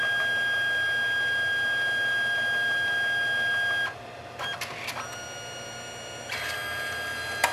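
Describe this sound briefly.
Canon SELPHY CP1500 dye-sublimation photo printer's mechanism running with a steady high motor whine and fast rhythmic ticking, while it is busy taking the sent photo before printing.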